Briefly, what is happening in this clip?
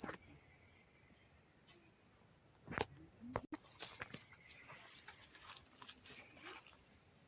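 A steady, high-pitched chorus of insects buzzing.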